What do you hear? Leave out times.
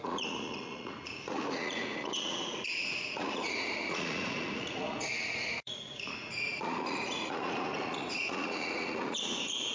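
Tennis rally in a large indoor hall: racquet strikes and ball bounces on the court, heard with the hall's echo, over a person's voice.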